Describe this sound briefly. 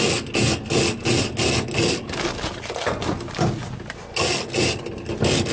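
Hand-operated chain pulley hoist lowering a loaded basket.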